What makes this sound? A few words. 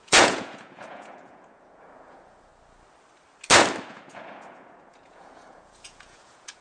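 rifle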